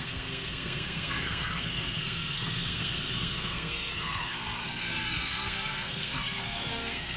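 Angle grinder with a thin cut-off wheel cutting through 18-gauge sheet steel, a steady high grinding hiss whose pitch sags and recovers as the wheel is loaded in the cut.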